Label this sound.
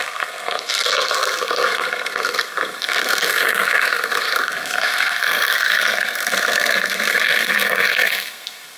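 pouring water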